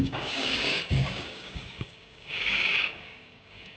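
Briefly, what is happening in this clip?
Handling noise on a washing machine's panel.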